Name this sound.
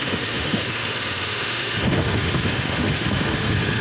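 boat engine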